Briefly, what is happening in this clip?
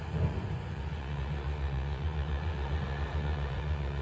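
Large mining dump truck's engine running with a low, steady, pulsing rumble while its bed is raised for tipping.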